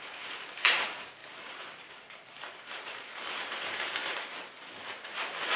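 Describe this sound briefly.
Clear plastic packaging bag crinkling and rustling in irregular bursts as a cap is pulled out of it.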